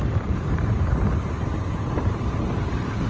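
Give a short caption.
Steady rumble of a moving road vehicle, with wind buffeting the microphone.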